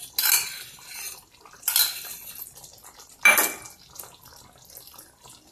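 Cooking utensils clinking against a frying pan and a pot lid: three separate clinks about a second and a half apart, the last with a short ring.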